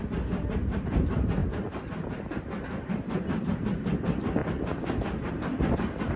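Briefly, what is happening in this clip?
Steam-hauled train running along the line, heard from a carriage window: steady wheel-on-rail clatter and rolling noise.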